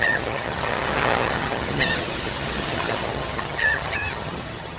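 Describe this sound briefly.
Steady wash of ocean surf, with short squawking bird calls scattered across it, about seven in all.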